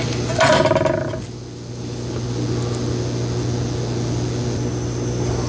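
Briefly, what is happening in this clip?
Chef's knife chopping cabbage on a wooden cutting board.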